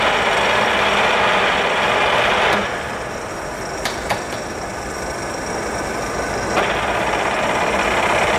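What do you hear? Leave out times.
Huron MU6 universal milling machine running under power.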